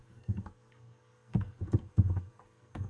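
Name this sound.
computer keyboard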